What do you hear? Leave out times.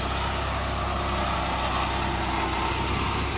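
John Deere 5310 tractor's three-cylinder diesel engine running steadily under load as it pulls a two-bottom reversible mouldboard plough deep through wet, heavy soil.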